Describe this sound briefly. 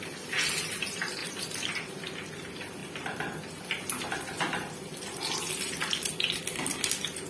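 Eggplant pieces frying in hot oil in a pan: a steady crackling sizzle, with a few louder sharp crackles and clicks as the pieces are turned and lifted with metal tongs and a slotted spoon.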